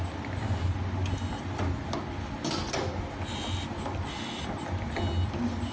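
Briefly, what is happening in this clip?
Buckle clip wire forming machine running.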